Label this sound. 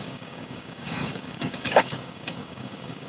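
clicks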